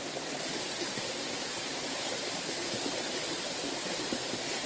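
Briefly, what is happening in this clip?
Flowing river water rushing steadily, an even constant noise.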